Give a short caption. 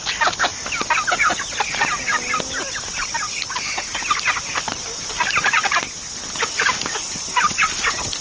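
Chicken flock clucking.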